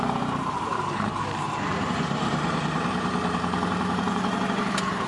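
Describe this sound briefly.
Scania 164 480's V8 diesel pulling at full throttle, heard from inside the cab.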